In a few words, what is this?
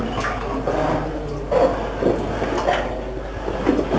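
water splashing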